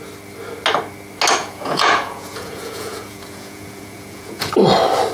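Open-ended spanner clinking against a bolt head on a motorcycle frame: three sharp metal clicks between about a half and one and a half seconds in, the last the loudest, then a duller knock near the end.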